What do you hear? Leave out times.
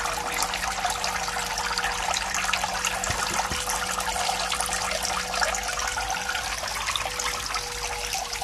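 Water running and trickling steadily into a fish-rearing tank of a recirculating aquaculture system, with a faint steady hum underneath.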